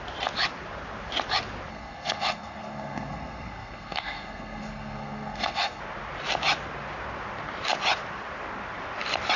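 Kitchen knife chopping peppers on a wooden chopping board: slow, unhurried cuts, about one a second, each a sharp tap of the blade on the board followed by a softer second tap.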